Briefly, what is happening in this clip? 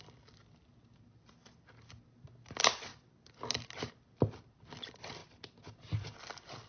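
Thick borax-activated glue slime being kneaded, stretched and pressed by hand on a tabletop: irregular sharp pops, clicks and tearing sounds as air pockets burst.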